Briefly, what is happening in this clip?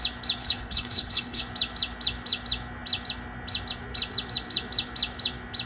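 Australorp chick peeping from inside its part-opened shell while it is helped to hatch.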